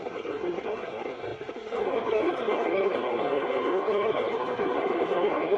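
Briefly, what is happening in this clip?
NOAA Weather Radio EAS alert over radio hiss.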